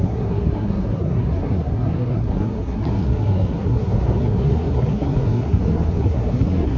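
Steady low rumble and hum of an underground railway station concourse.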